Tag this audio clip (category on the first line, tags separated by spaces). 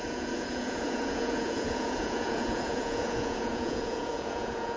Soundscapes > Urban
city traffic tram trolley urban